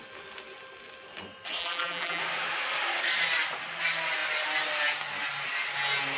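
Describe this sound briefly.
Stick (arc) welding on a steel grill frame.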